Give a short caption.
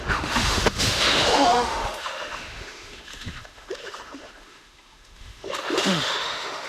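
A hooked wels catfish thrashing at the surface.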